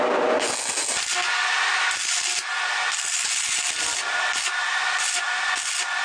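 Stick welding: the electrode's arc crackling and sputtering in irregular spurts as a planer blade is welded to a steel rod, starting about half a second in after a steadier hiss.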